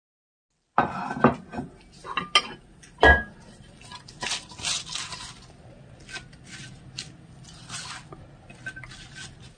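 A ceramic plate set down on a wooden cutting board: a few light clatters, then one sharp knock about three seconds in. After it come the soft rustle and light taps of cut lettuce leaves being laid onto the plate.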